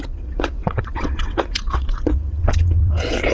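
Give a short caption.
Close-miked eating of spicy noodle soup.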